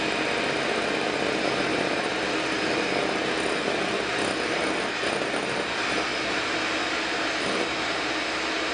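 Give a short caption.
Electric hand mixer switched on and running steadily, its beaters whisking egg whites in a glass bowl.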